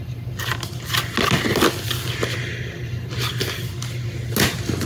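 Handling noise as movie cases are moved about: rustling, with sharp clacks about one and a half seconds in and again near the end.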